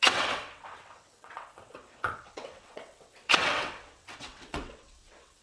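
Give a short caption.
Slab wood trim boards being handled and fitted against a wall.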